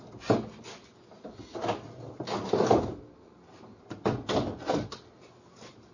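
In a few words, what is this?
metal clatter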